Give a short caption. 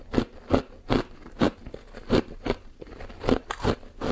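A person chewing hard clear ice close to a clip-on microphone.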